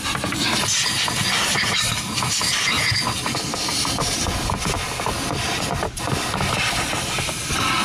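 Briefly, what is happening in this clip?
Mini cyclone vacuum cleaner running, its hose and narrow nozzle sucking leaves and debris out of a car's blower housing, with scattered clicks.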